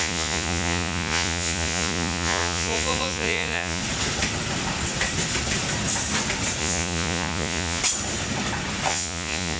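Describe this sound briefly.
Freight train of coal hopper wagons rolling steadily past at close range: a continuous rumble with the wheels clicking over the rail joints.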